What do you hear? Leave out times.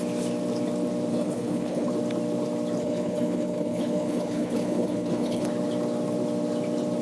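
Aquarium filter running: a steady electrical hum with faint trickling water.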